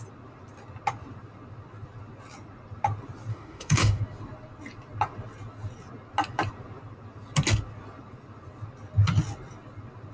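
Scattered soft clicks and light knocks, about ten in all at irregular intervals, the loudest about three and a half seconds in: a computer mouse being moved and clicked on a desk.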